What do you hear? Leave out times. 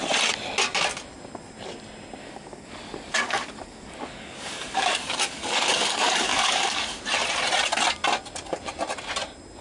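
Snow shovel scraping and crunching through snow in long strokes, with a few sharp knocks in between.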